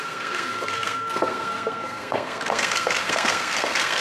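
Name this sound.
camera shutter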